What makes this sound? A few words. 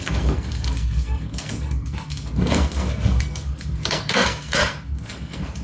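drill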